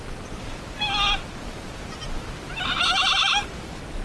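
Goat kids bleating: a short high-pitched bleat about a second in, then a longer, louder, quavering bleat about three seconds in.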